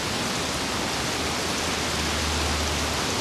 Yonghe, New Taipei City - Thunderstorm
Thunderstorm, Sony ECM-MS907, Sony Hi-MD MZ-RH1
板橋區 (Banqiao), 新北市 (New Taipei City), 中華民國, 28 June 2011